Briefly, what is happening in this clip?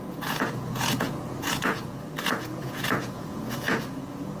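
Chef's knife slicing an onion on a plastic cutting board.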